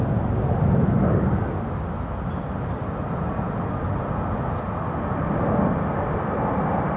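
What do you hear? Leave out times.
A low engine rumble that swells and fades.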